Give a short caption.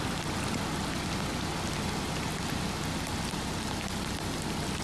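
Steady rain falling on waterlogged ground and running runoff, with scattered drops ticking close by and a low steady hum underneath.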